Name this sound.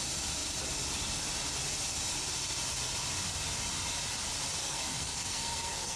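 background noise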